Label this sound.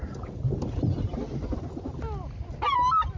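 bird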